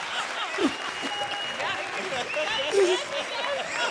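Studio audience applauding, with scattered voices over the clapping.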